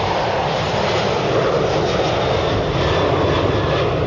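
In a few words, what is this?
jet engine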